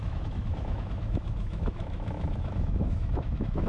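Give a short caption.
Small boat underway: a steady low motor rumble mixed with wind buffeting the microphone, with scattered light knocks.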